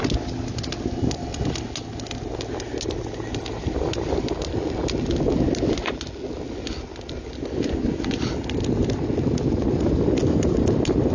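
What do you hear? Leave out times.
Wood fire crackling, with irregular sharp pops throughout, over a low rumble that swells and fades.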